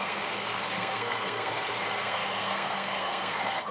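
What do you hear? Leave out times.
Drill press motor humming as it spins up.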